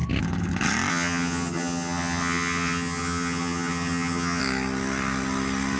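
1000-class mud-drag ATV engine launching at full throttle. The revs climb sharply about half a second in, then hold a steady high pitch through the run.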